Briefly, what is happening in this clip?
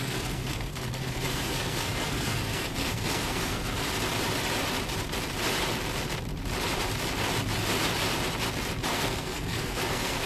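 Heavy rain hitting a car's roof and windscreen, heard from inside the moving car, over a steady low hum of engine and tyres.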